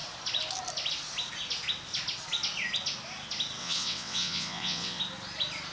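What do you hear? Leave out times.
Small birds chirping and calling continuously, over light crisp snaps of taro stolons being broken and trimmed on a bonti blade.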